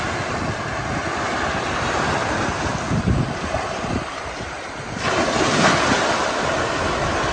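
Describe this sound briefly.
Wind-driven waves breaking and washing onto the grassy shore of a reservoir, with gusty wind noise on the microphone.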